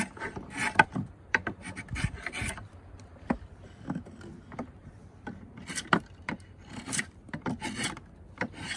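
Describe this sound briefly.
Steel draw knife shaving a square black locust peg blank: a quick run of short scraping strokes as shavings peel off the hard wood.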